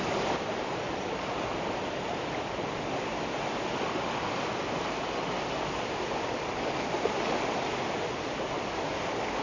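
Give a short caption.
Steady rushing of river water.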